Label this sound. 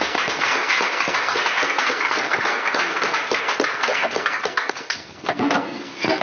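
applause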